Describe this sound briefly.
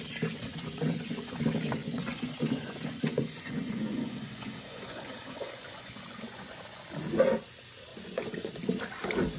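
Kitchen tap running into a stainless steel bowl while hands rub and turn pieces of parboiled beef trotter in the water, with irregular sloshing and knocking. The trotters are being rinsed after their first boil.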